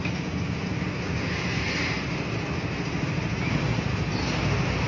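Steady low rumble of traffic at a standstill: many motorcycle and truck engines idling in a jam.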